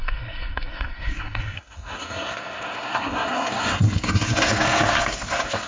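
A mountain bike riding down a rocky dirt trail: first a steady low rumble with light clicks, then, after a break about one and a half seconds in, a denser clatter of tyres on loose stones and the bike's chain and frame rattling, with sharp knocks, loudest as it passes about three and a half to four and a half seconds in.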